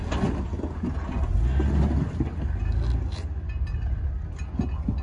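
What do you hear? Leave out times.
Jeep Wrangler engine running at low revs as it crawls up a steep rock ledge, with a steady low rumble, tyres grinding over rock, and a few sharp knocks from the rig against the stone.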